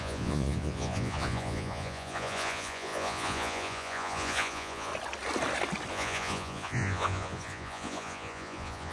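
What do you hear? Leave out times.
Shallow sea water sloshing and splashing as horses wade through it, with wind buffeting the microphone in occasional low gusts.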